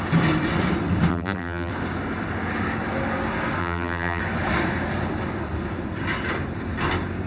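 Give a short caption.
XCMG crawler excavator's diesel engine running under steady road traffic, with knocks and crashes as block and timber debris comes down.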